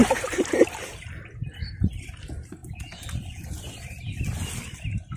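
A few short, low bird calls in the first second, then a faint low rumble with scattered small knocks.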